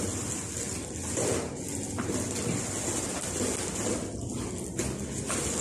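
Small knocks and rustles of a meal at a table, plastic and packaging handled as people eat, with one sharper knock about one and a half seconds in.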